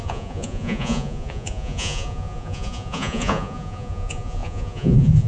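Scattered faint clicks and light knocks over a low steady hum, with one louder dull thump about five seconds in.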